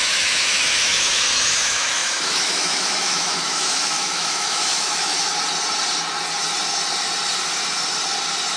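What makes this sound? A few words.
steam locomotive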